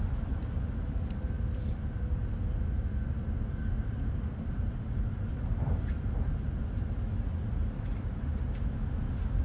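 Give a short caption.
Cabin running noise of an E5 series Shinkansen car: a steady low rumble with faint steady tones and a few light clicks.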